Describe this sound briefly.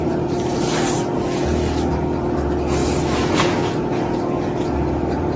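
A metal spoon stirring milk tea in a ceramic mug, with a few faint scrapes and clinks, over a steady low hum.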